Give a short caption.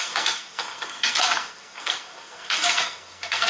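Yamaha Zuma 125 engine with a big-bore kit being turned over by hand: irregular mechanical clicking and ratcheting rasps from the timing chain, cam sprocket and valvetrain. It is a check for binding before the head bolts are torqued, and nothing is binding up.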